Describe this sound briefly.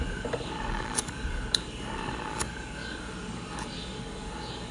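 Small handheld comedone vacuum suction device running faintly, its thin whine coming and going, with several sharp little clicks as the suction tip is worked over the skin of the nose.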